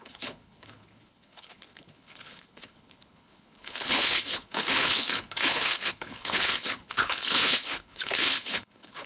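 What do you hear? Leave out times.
Slime being pressed and squished by hand.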